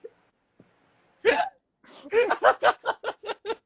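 A man laughing hard: a loud burst of laughter about one and a half seconds in, then a fast run of 'ha' pulses, about six a second.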